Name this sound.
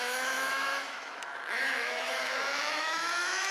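RC car engine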